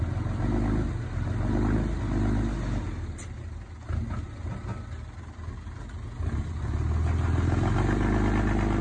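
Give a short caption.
Diesel engine of heavy earthmoving machinery running under changing load.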